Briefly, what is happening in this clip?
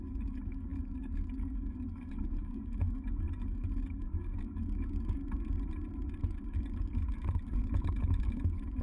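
Steady loud rumble of a dog scooter rolling fast over a rough dirt forest track, carried through the handlebar-mounted camera along with wind on the microphone.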